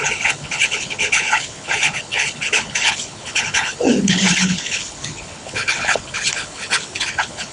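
Pen scratching on paper as a word is handwritten, in quick irregular strokes, faint. A short tone falling in pitch sounds once a little before halfway.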